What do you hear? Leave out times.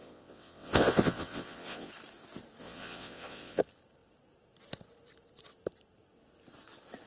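Axe splitting firewood: several sharp chopping blows at uneven intervals, with quieter handling of the wood between them.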